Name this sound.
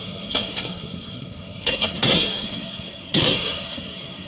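fireworks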